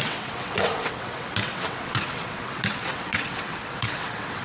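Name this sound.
soccer ball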